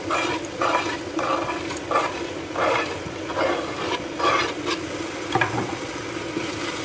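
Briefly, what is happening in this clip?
Chopped walnuts being tipped from a wooden board into a saucepan of cooked grated apple.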